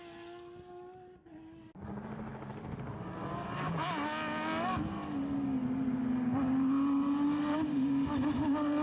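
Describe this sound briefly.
Porsche 997 GT3 rally cars' flat-six engines at full throttle, the note climbing in pitch and dropping back at each upshift.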